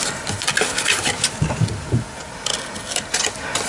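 Scissors snipping cardstock: a scattering of short, sharp snips and clicks.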